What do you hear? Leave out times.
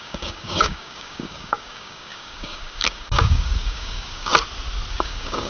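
Kitchen knife cutting firm potato and carrot on a wooden cutting board: sharp knocks of the blade on the board at irregular intervals, sometimes in quick runs, with a low rumble now and then.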